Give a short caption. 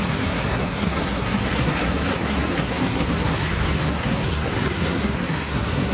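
The four Wright R-3350 radial piston engines of a Lockheed L-1049 Super Constellation running at low power as it taxis, a steady, deep, even drone.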